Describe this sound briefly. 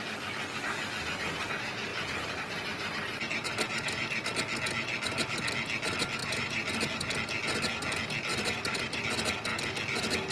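Large manual lathe running with its tool bit facing the hub of a spoked gear blank: a steady metal-cutting scrape over the rattle of the lathe's gearing.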